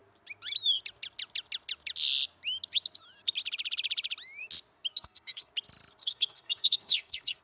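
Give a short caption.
European goldfinch singing.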